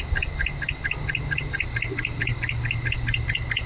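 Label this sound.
cricket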